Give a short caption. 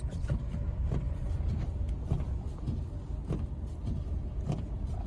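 Car driving slowly over a snowy road, heard inside the cabin.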